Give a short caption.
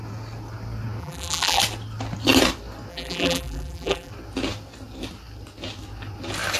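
Close-up eating sounds: crispy fried chicken and raw vegetables bitten and chewed, with irregular crunches.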